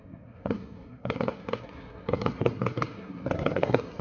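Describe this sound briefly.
Fireworks going off.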